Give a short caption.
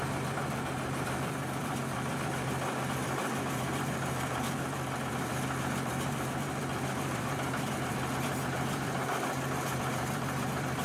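Caterpillar D9 bulldozer's diesel engine running.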